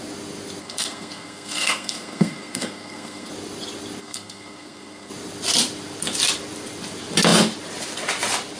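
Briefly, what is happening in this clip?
Snap-off craft knife blade scratching and picking at white strips on a paper card, with fingers rubbing the strips down.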